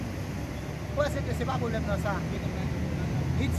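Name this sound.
street crowd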